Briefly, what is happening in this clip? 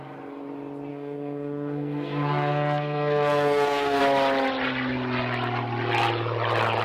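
Extra 330 aerobatic plane's six-cylinder engine and propeller in flight through aerobatic figures.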